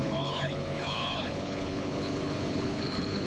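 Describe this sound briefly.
Chevrolet Nova SS drag car's engine at full throttle during a launch and quarter-mile pass, heard from inside the cabin.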